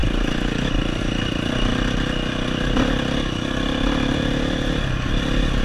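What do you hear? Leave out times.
Off-road dirt bike engine running under load over rough rocky ground.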